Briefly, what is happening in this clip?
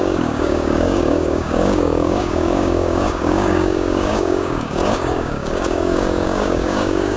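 KTM dirt bike engine under way, its pitch rising and falling again and again with the throttle, with short knocks and rattles from the bike over the rough track.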